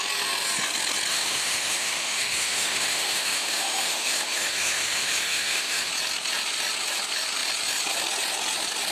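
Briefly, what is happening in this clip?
Hand-held electric angle grinder grinding along the edge of a zebra marble slab, shaping a rounded bullnose edge.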